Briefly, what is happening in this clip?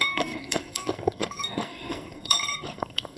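Close-up eating sounds: crunchy chewing and biting.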